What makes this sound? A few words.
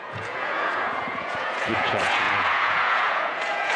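badminton rally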